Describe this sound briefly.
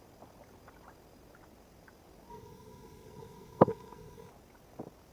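A kayak being paddled over a quiet background.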